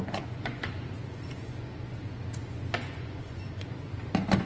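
Several sharp clicks and knocks from small objects being handled on a desk: a quick cluster near the start, a single click around the middle and another cluster near the end. A steady low hum runs underneath.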